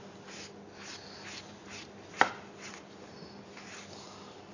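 Knives cutting and peeling apples over a plastic chopping board: quiet soft strokes about twice a second, with one sharp knock of a blade on the board about two and a half seconds in.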